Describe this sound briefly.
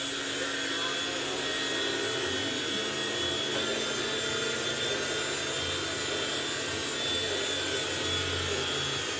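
Toy remote-control helicopter's small electric motors and rotors whirring in flight.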